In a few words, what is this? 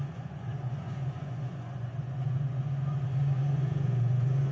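vehicle engine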